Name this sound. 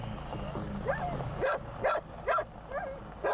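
crow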